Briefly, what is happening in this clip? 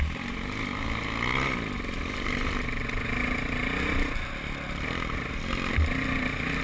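Off-road motorcycle engine running as the bikes ride a rough dirt trail, with a few sharp knocks along the way.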